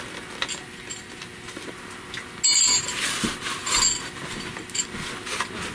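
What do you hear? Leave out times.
Handling a VHS tape, a plastic cassette in a cardboard sleeve.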